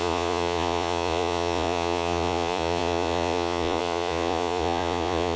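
Countertop electric blender running steadily, blending mango with ice into a smoothie.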